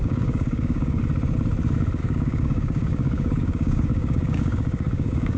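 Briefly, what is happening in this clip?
Dirt bike engine running steadily as the bike is ridden along a rocky forest trail, heard close up from a camera on the rider's own bike.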